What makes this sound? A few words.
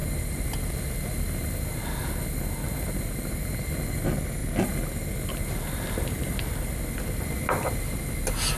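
labware handling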